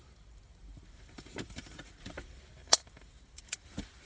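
A thin clear plastic blister sheet crackling and clicking as cured UV resin is picked and peeled off it with the fingers, with one sharp click about three seconds in.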